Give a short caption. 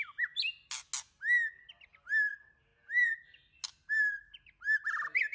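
White-rumped shama singing: varied whistled phrases with rising and falling glides.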